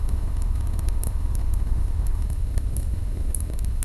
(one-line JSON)
{"title": "Poznan, Mateckiego Street, bathroom - water static", "date": "2012-10-27 21:10:00", "description": "a weak flux of water hitting the sink. mics placed millimeters from the hitting point. water continuously hitting the surface of the sink creates beautiful, intricate static sounds.", "latitude": "52.46", "longitude": "16.90", "altitude": "97", "timezone": "Europe/Warsaw"}